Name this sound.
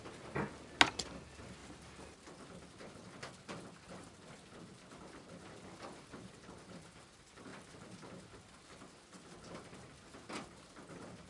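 handling noise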